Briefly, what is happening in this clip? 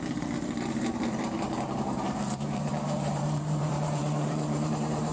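Off-road race vehicle engines running loudly.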